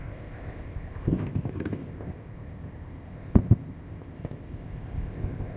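Fireworks going off: a bang about a second in, a few quicker pops just after, and another sharp bang about three and a half seconds in.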